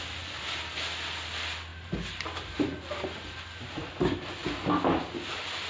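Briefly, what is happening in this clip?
Plastic bag rustling and crinkling as it is pulled off a PC case.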